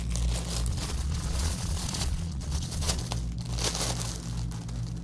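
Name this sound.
plastic bag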